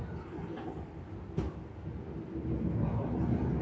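A deep rumble that grows louder about halfway through, with a single sharp click about one and a half seconds in.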